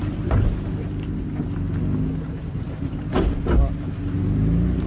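Off-road vehicle crawling over a rutted mud track: a steady low engine hum, with sharp clunks of the vehicle jolting over ruts about half a second in and twice more a little past the middle.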